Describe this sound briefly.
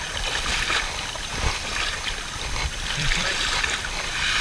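Wind buffeting the microphone, with irregular low thumps, over small waves lapping in shallow sea water.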